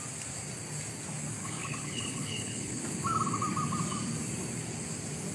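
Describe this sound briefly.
Zebra dove cooing: three short rolling trills of rapid staccato notes.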